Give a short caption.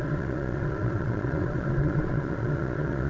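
A car running, heard through a dashcam.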